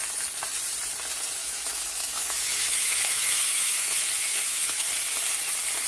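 Pieces of little tunny frying in oil in a pan, with a steady high sizzle that grows louder about two seconds in. A wooden spatula is moving the pieces about.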